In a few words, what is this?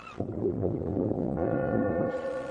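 seabirds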